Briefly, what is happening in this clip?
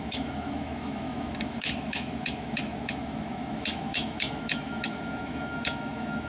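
Irregular sharp tapping clicks on a plastic toy drill, about two dozen spread unevenly, some in quick runs, over a steady low hum.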